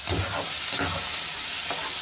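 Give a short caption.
Diced cuttlefish, onion, pepper and tomato sizzling in oil in a paella pan.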